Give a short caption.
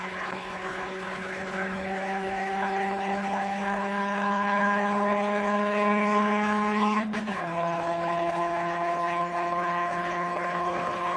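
Race car engine heard from inside the cockpit under full throttle, its note rising steadily through each gear.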